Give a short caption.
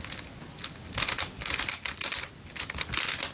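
Guhong v2 3x3 speedcube being turned fast in the hands.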